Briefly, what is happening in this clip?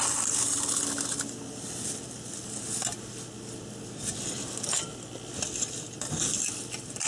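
Soft rustling of fibrous packing material as a brass HO model locomotive is lifted out of its box and handled, with three short light clicks.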